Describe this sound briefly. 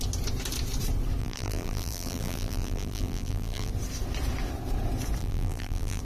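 Trading cards being handled and slid into soft clear plastic sleeves: irregular small rustles, crinkles and clicks of plastic and card, over a low steady hum.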